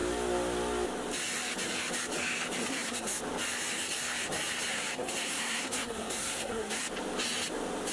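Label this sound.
bench buffer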